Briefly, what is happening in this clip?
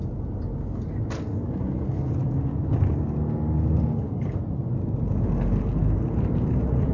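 VW Caddy 2.0 TDI four-cylinder diesel engine and road noise heard from inside the cab while driving at low town speed.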